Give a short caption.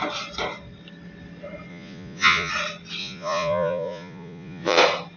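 Serving spoon knocking and scraping against a pan and bowls while chicken curry is dished out.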